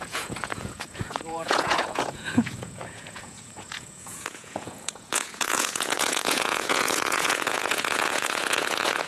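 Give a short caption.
A Diwali village-made ground firework, a taped cardboard disc, spraying sparks with a dense, rapid crackling.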